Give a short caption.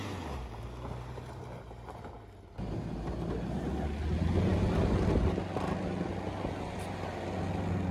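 Car engine labouring on a rough dirt mountain track.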